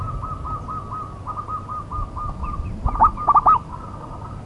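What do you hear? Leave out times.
Zebra dove (perkutut) singing: four phrases of three or four loud, quick cooing notes. After the first phrase comes a long run of soft, rapid repeated notes, and shorter runs follow the others.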